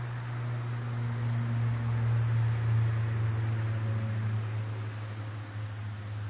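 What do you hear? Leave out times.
Crickets and other insects trilling steadily, one call pulsing rapidly.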